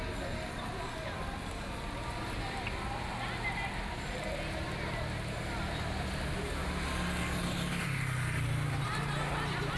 中山區集英里, Taipei City - traditional market
Walking through the traditional market, Traffic Sound
Sony PCM D50+ Soundman OKM II